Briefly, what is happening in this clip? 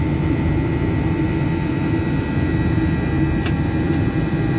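Steady cabin noise of a Boeing 737-800 in flight, heard from a window seat beside the wing: the CFM56-7B turbofan's even drone, with a deep rumble under several steady whining tones.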